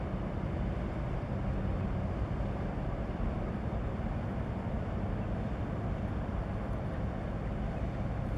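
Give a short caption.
Tugboat's diesel engine running with a steady low hum over a wash of harbour noise.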